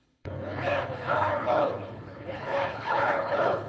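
A crowd of protesters chanting a slogan in unison, echoing; the chanted phrase comes twice.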